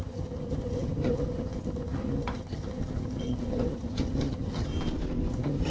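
Crane's engine and hydraulic power unit running steadily while the boom is at rest: a loud low rumble with a steady hum over it.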